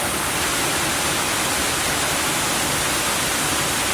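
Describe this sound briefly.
Whitewater rushing over a wide, low river waterfall.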